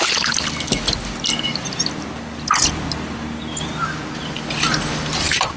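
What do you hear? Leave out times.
Knocks and clatters against an electric jon boat.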